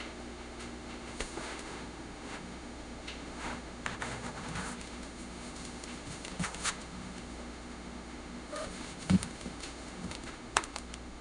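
A kitten scuffling and batting about against a cardboard box and the floor: scattered soft rustles and pattering, with a few sharp knocks, the loudest about nine and ten and a half seconds in, over a faint steady hum.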